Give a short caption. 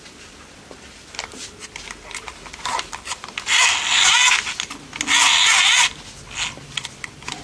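Hard plastic toy train being handled.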